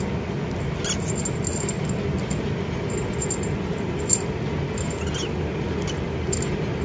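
Young kittens giving a couple of faint, high squeaky mews, about half a second in and again past the middle, over a steady low hum with scattered faint high ticks and one short click near the middle.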